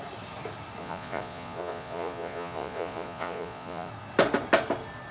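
Shallots sizzling gently in oil in a pan, with soft stirring ticks. A few sharp knocks sound about four and a half seconds in and again near the end.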